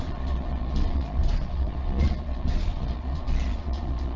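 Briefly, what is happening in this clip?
Cabin noise of a SOR NB 12 city bus under way: steady engine and road noise with frequent rattles and knocks from the body and fittings.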